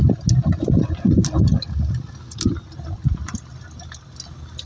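Split-log wood fire burning in a brick grill's firebox, crackling with scattered sharp pops and snaps. Low gusty rumbling comes in bursts during the first two seconds, then fades, leaving the crackles.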